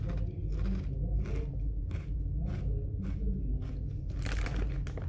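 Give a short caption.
Chewing a crunchy Lay's potato chip.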